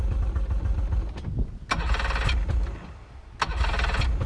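Yamaha 70 hp two-stroke outboard turning over on its electric starter with the choke held on, in two runs of cranking: the first stops about three seconds in, and the second starts about half a second later. It is being cranked to draw the last fuel out of the fuel system.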